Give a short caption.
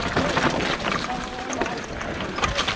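Mountain bike riding fast down a rocky dirt trail: the tyres crunch over loose stones and gravel, and the bike's frame, chain and components rattle and clatter continuously over the bumps.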